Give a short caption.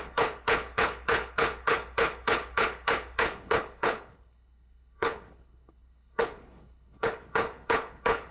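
Small hammer pounding a leaf through a paper towel onto paper, hammering the leaf's pigment into the paper.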